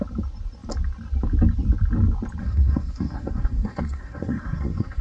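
Footsteps of a hiker crossing a footbridge, short knocks about two a second over a low rumble.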